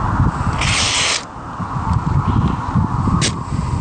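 Thin folded phone-book paper rustling as it is handled and sliced with a sharpened pocket-knife edge, in a paper-cutting sharpness test. A brief hissing swish about a second in and a sharp tick near the end, over an irregular low rumble.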